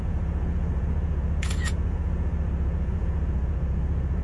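A camera shutter clicks twice in quick succession about one and a half seconds in, over the steady drone of the Diamond HK36 TTC Super Dimona motorglider's turbocharged Rotax 914 engine in cruise.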